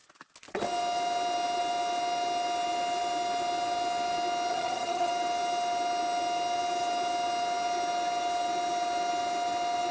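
Garage exhaust fan starting about half a second in and then running steadily, a constant whine over a motor hum.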